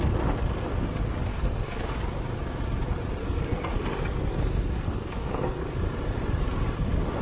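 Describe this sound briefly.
Suzuki DR350SE's single-cylinder four-stroke engine running steadily under way on a dirt track, heard from the bike itself under heavy wind rumble on the microphone.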